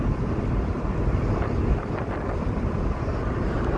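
Steady engine and road noise of a car driving, heard from inside the cabin.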